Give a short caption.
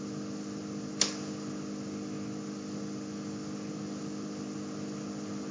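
Steady electrical hum with several fixed low tones, the room tone of a desk microphone.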